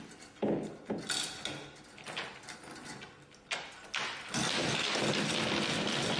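Manual chain hoist being hauled by its hand chain: the links rattle through the block in short pulls at first, then run continuously for the last three seconds or so.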